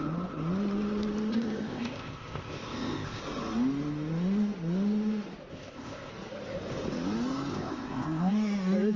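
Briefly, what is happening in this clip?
Sur-Ron 7 kW electric dirt bike's motor whining, its pitch rising as the throttle opens and dropping back as it closes, over and over, over a steady hiss.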